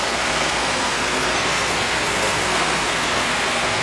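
Steady hiss of background noise, even and unchanging, with no other sound standing out.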